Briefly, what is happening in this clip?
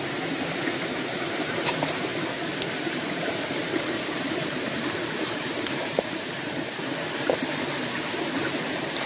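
A shallow river running over stones, a steady rushing. A few sharp clicks cut through it.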